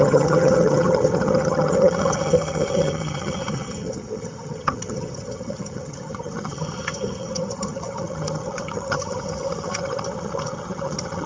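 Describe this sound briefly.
A scuba diver breathing through a regulator underwater.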